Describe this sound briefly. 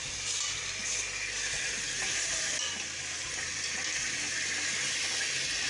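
Seasoned chicken pieces sizzling as they sear in a stainless steel pot while being turned over by hand, with a few knocks and clicks against the pot.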